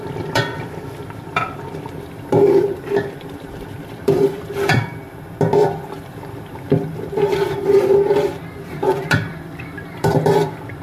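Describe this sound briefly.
Metal spoon stirring chicken and spice masala in an aluminium pot, knocking and scraping against the pot again and again over the sizzle of frying.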